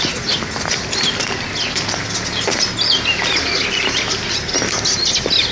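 Small birds chirping and twittering, several short calls overlapping throughout, faint, with a few scattered sharp clicks.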